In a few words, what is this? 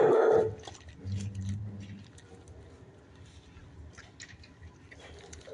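dog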